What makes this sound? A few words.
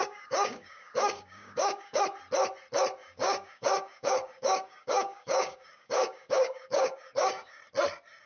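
dog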